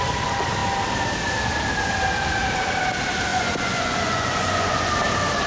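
Emergency-vehicle siren on an FDNY command SUV sounding a wail that falls slowly in pitch, one long sweep down, over the steady hiss of traffic on a wet street.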